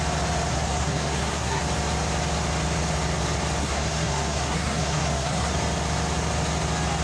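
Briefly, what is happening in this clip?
Passenger boat's engine idling steadily, heard from inside the cabin: a constant low drone with a steady higher hum above it, while the boat waits at port before departure.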